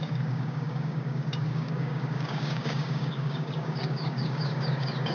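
A bird calls a quick run of about eight short, falling chirps in the second half, over a steady low hum and a few faint clicks.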